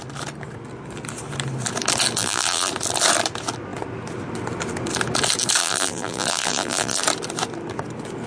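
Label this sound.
card pack wrapper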